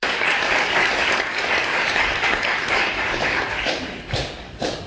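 Audience applauding, cutting in suddenly, then thinning out after about three and a half seconds to a few last scattered claps near the end.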